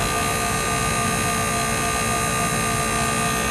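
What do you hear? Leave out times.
NAVAC NP2DLM cordless 2 CFM HVAC vacuum pump starting up and running with a steady motor hum, its tone and level shifting abruptly a few times. It is pulling a vacuum on an air-conditioning line set and indoor unit, working down through the roughing stage.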